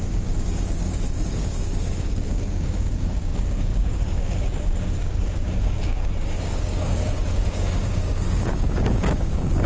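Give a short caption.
Steady engine and road noise heard from inside a vehicle's cab travelling fast on a highway: a strong low rumble under a constant high hiss.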